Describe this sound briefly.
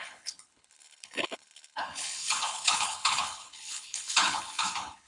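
Spatula scraping and knocking on the bottom of a coated frying pan while stirring tomato paste into onions. First come a few separate scrapes.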